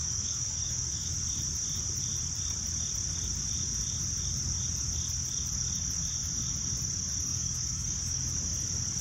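Steady high-pitched insect chorus, with a fainter chirp repeating about twice a second beneath it, over a low steady rumble.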